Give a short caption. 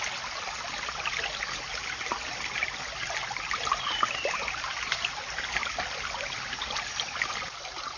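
Stream water trickling and splashing steadily over stones, a busy crackling patter.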